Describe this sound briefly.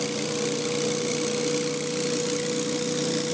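Hurricane 314 stand-on leaf blower running steadily as it blows leaves: an even engine drone with a strong, constant whine over it.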